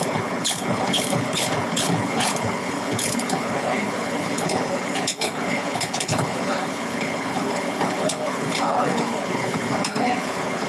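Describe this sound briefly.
Irregular metal clicks and knocks of hand tools on a dust collector's valve fitting during installation, over a steady machinery hum.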